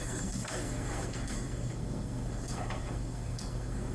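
Light, irregularly spaced clicks and taps, about seven in four seconds, the sharpest near the start, over a steady low electrical hum.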